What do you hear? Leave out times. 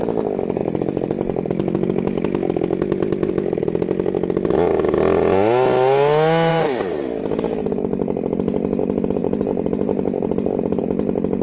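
Chainsaw running at high revs, cutting into the base of a tree trunk.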